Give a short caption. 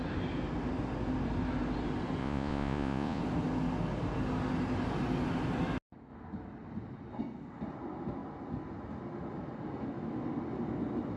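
Diesel multiple units on station track.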